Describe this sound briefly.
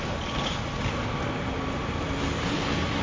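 A house fire burning: steady noise of the flames.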